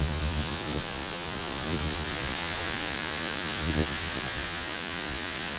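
Strong hurricane wind blowing steadily, with low rumbling gusts buffeting the microphone near the start and again about three and a half seconds in.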